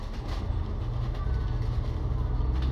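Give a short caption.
Cabin sound on the upper deck of a KMB Alexander Dennis Enviro500 MMC double-decker bus: the Cummins L9 diesel engine and ZF EcoLife automatic gearbox running under way, a steady low drone whose pitch shifts as the bus drives on and slows to a stop.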